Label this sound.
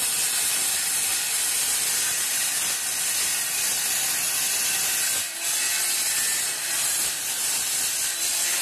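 circular saw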